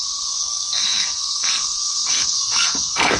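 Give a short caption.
Handheld power driver running in short bursts as screws go into the coop's rafters.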